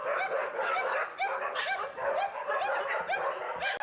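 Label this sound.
dog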